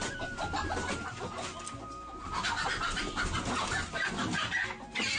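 Chickens clucking and squawking as a rooster is chased to be caught, growing busier and louder about halfway through with a loud squawk near the end.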